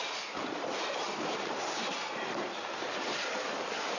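A karate class training together: a continuous rustle of many cotton uniforms swishing with kicks and punches, with scattered soft slaps and thuds of bare feet on the mats.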